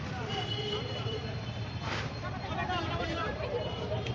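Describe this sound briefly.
Busy street with a crowd of men talking and calling out over each other, and road traffic behind.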